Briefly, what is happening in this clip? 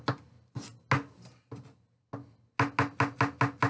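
Chef's knife slicing mushroom caps on a cutting board.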